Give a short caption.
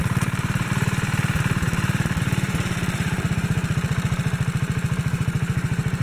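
Kohler K91 single-cylinder engine of a 1957 Wheel Horse RJ-35 garden tractor running steadily while the tractor drives.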